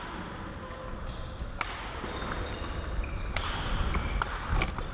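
Badminton rally in a sports hall: rackets striking the shuttlecock in several sharp cracks, with short squeaks of court shoes on the floor over a steady low hum of the hall.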